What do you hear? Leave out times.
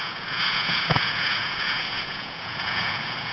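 Wind rushing over an action camera's microphone and the hiss of a snowboard sliding over the snow during a run, louder for most of the stretch.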